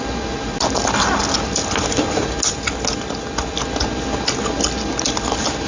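A person chewing and smacking their lips close to the microphone: a string of irregular wet mouth clicks, about one or two a second, starting about a second in.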